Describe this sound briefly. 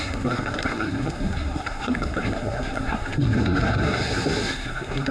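Scuba diver breathing through a regulator underwater.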